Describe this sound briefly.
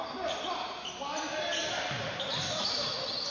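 Basketball game in a gymnasium: a ball bouncing on the hardwood floor among players' and spectators' voices, all echoing in the large hall.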